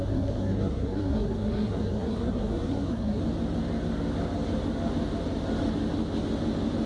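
1992 Chevrolet 1500 pickup's 4.3-litre V6 idling steadily.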